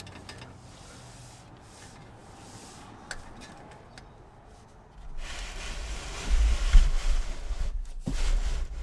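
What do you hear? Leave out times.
Hand tools on a car's oil filter housing: a ratchet on stacked extensions and a 74 mm cap-style oil filter wrench clicking and clanking irregularly as they are fitted and worked.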